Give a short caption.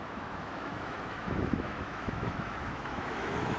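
Highway traffic noise: cars passing in a steady stream, swelling and fading as each one goes by.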